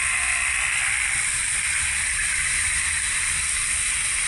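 Steady splashing of water from a fountain jet falling into an ornamental garden pond.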